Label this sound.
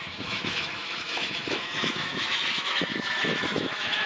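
RC jet turbine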